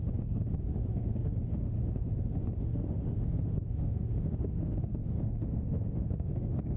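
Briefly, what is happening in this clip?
Indian motorcycle's V-twin engine running steadily at cruising speed, with wind rushing over the microphone.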